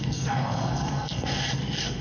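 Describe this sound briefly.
A person eating ramen noodles close to the microphone: a few short slurps.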